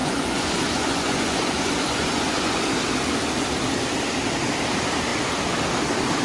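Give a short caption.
Mountain creek water flowing steadily over rocks.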